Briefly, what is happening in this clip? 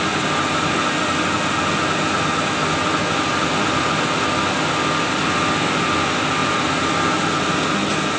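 Plastic extrusion machinery running steadily: the continuous noise and hiss of an extruder line.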